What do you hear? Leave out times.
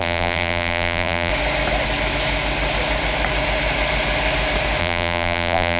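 Fire engine's diesel engine running steadily at a fast idle.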